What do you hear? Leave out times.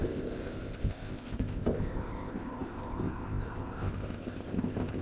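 Wind buffeting the handlebar-mounted action camera's microphone, over the rumble of the mountain bike's tyres rolling on a rough dirt track.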